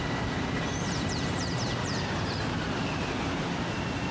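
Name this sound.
traffic rumble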